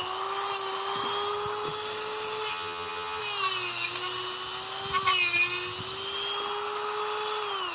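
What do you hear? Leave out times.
Dremel-type rotary tool carving wood: a continuous high whine that keeps sagging in pitch as the bit is pressed into the wood and rising again as it is eased off.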